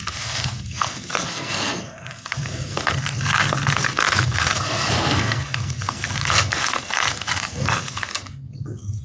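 Hands scooping and crushing dry, crumbly red dirt in a plastic tub, grains and clumps pouring back with a gritty crackle and sharp little crunches. The crackle stops about two-thirds of the way through.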